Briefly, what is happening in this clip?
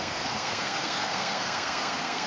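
Sea surf washing onto a rocky shore: a steady rush of breaking waves, with some wind on the microphone.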